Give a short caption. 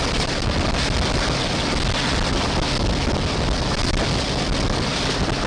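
Loud, steady wind buffeting the microphone held out of a moving train's window, over the constant running noise of the train at speed.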